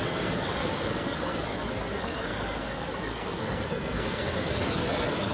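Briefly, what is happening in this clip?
Ocean surf washing in.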